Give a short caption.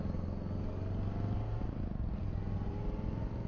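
Kawasaki Z900's inline-four engine on its stock exhaust, pulling at road speed with heavy wind rumble on the microphone.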